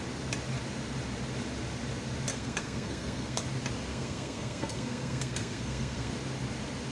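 Chicken breasts sizzling steadily in oil in a frying pan as their own released juices cook off, with metal tongs clicking against the pan a number of times as the pieces are turned. A steady low hum runs underneath.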